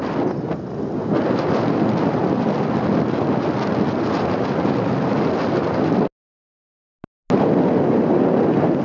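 Wind buffeting the microphone of a moving moped, with a steady rush of road and vehicle noise. About two-thirds of the way through, the sound drops out to complete silence for about a second, then comes back.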